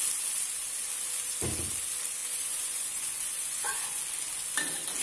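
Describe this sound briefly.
Wet ground spice paste sizzling loudly in hot cooking oil, the sizzle gradually dying down while a utensil stirs it and knocks and scrapes against the pan.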